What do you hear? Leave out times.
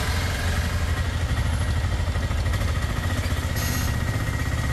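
Motorcycle engine running steadily at cruising speed, a constant low drone.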